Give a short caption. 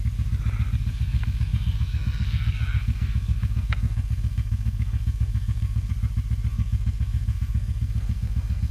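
Quad bike engines idling with a steady, even low throb.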